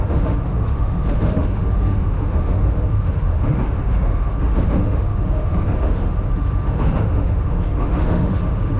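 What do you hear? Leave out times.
Narrow-gauge (762 mm) electric train running on the Yokkaichi Asunarou Railway Utsube Line, heard inside the driver's cab: a steady low rumble of the running gear with a faint steady tone and scattered clicks of the wheels on the track.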